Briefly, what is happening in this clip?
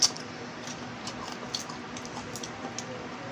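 Eating boiled small crabs and rice by hand: irregular sharp clicks and crackles of crab shell being picked apart.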